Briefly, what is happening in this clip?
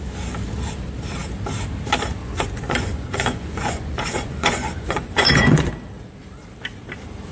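Metal parts of a meat grinder being handled and taken apart: the perforated die plate and retaining ring click and scrape against each other, gritty with ground papadum crumbs.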